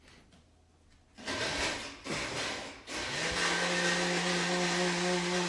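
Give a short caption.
Countertop blender switched on, blending ice into a mezcal and hibiscus drink: two short pulses.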